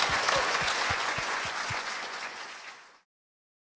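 Audience applauding, fading away until it is gone a little over three seconds in.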